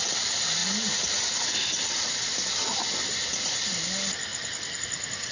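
Spice paste sizzling in hot oil in an iron wok over a wood fire, a steady hiss with a few light clicks from the stirring spatula. The hiss thins out about three and a half seconds in.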